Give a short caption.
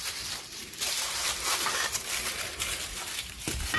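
Tissue paper rustling and crinkling as tissue-wrapped items are handled and set into plastic baskets.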